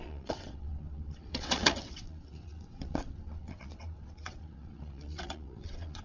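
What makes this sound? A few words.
bricks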